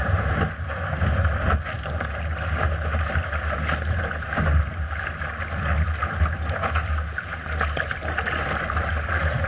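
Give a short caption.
Heavy wind buffeting the microphone over the steady rush and hiss of water along a Laser dinghy's hull as it planes downwind through waves in 22–29 knot winds, with spray breaking beside the bow.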